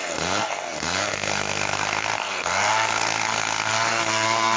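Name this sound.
chainsaw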